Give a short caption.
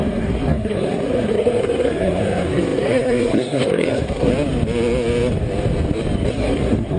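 Motocross dirt bike engine, heard from the rider's helmet camera, revving up and down over and over as the rider opens and closes the throttle and shifts gears around the track.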